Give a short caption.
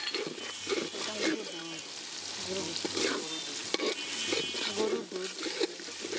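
Metal spatula scraping and stirring chicken masala around a large aluminium pot in quick, regular strokes, over the steady sizzle of frying spices.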